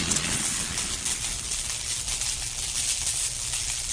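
Steady outdoor hiss over a low rumble, with faint irregular crackles.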